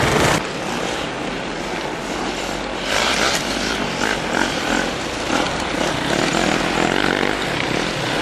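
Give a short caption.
Enduro dirt bikes running and revving.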